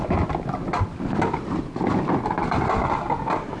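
Hard plastic Nerf blasters knocking and clattering against each other as a hand rummages through a bag full of them, with irregular clicks and knocks.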